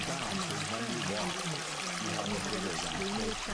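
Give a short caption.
Steady running water like a flowing stream: a continuous, even rush and trickle that never changes. Underneath it sits a low, steady tone.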